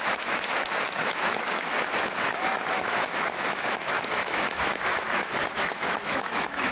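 Audience applauding, with individual claps standing out close by. It drops away at the very end.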